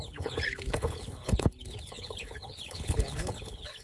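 Chickens clucking and squawking as they crowd round and peck at feed held in a hand, with wings flapping and many short high calls over the top. Several sharp knocks come from pecking and jostling, the loudest just under one and a half seconds in.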